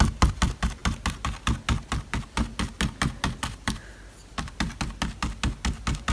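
An old shaggy paintbrush dabbing acrylic paint onto a stretched canvas, making rapid taps about five or six a second, with a short pause a little past the middle.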